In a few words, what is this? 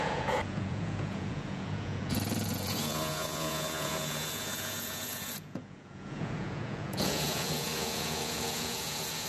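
power tool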